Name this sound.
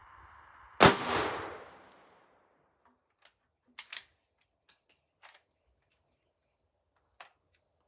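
rifle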